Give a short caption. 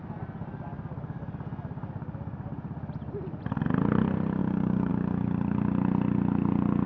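A motor engine running with an even, fast pulse.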